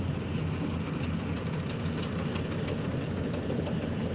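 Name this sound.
combine harvester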